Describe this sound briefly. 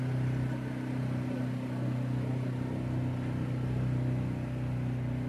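Small boat's engine running steadily, a low even hum.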